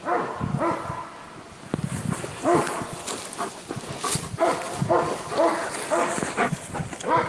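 A dog calling in a run of short, pitched cries. They come closer together in the second half, about two or three a second, and are loudest near the end.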